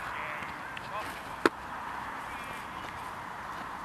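Steady outdoor background noise with faint distant voices, and one sharp knock a little past one and a half seconds in.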